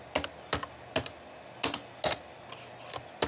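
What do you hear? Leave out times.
Typing on a slim, low-profile white computer keyboard: quick soft key clicks in uneven bursts.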